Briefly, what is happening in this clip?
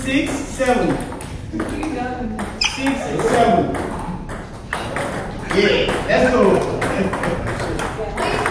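Table tennis balls being struck by bats and bouncing on the tables, many sharp clicks at irregular intervals from several tables at once.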